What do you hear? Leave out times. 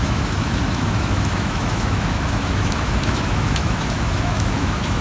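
Steady patter of wet snow falling and dripping onto wet pavement and nearby surfaces, with scattered small ticks of drops, over a steady low rumble.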